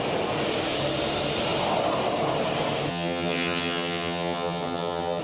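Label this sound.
vacuum cleaner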